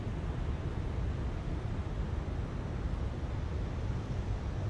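Steady noise of rushing river water from the falls, heaviest in the low end, with no pauses or separate events.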